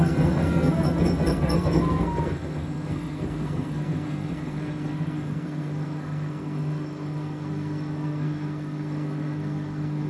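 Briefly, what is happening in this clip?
Samsung front-loading washing machine running, its drum and motor giving a loud rumble with a whine that falls steadily in pitch as the drum slows.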